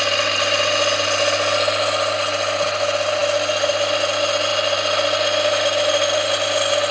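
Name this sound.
electric motor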